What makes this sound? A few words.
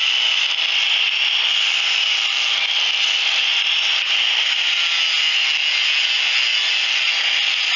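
angle grinder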